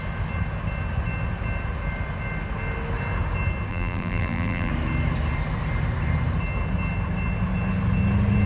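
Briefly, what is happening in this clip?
Railroad crossing warning bell ringing continuously over a steady low rumble of idling traffic.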